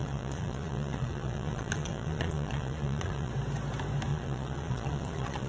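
Fresh limes being squeezed by hand into a plastic pitcher of lemonade: soft squishing and trickling juice with a few faint light clicks, over a steady low hum.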